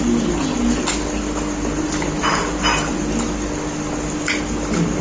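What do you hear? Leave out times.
Close-up eating sounds: chewing, with scattered light clicks and scrapes of wooden chopsticks against the food and wooden board as a fried egg is picked up and bitten into, over a faint steady hum.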